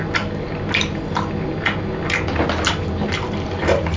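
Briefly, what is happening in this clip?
A person chewing and biting into a shawarma, close up: a stream of wet mouth clicks and smacks.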